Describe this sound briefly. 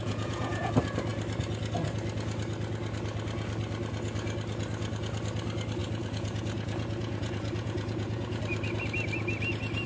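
A machine running steadily with a fast, even rattle.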